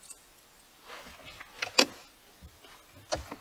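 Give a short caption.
Scattered light clicks and metal taps as a small metal tool holder is handled and seated in a machine vise.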